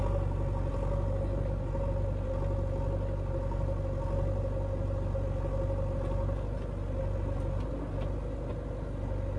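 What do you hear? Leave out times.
Diesel engines of a Mahindra Arjun 605 tractor and a JCB 3DX backhoe loader running steadily.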